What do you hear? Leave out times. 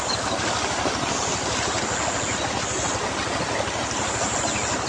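Steady rush of river water flowing over a small rapid.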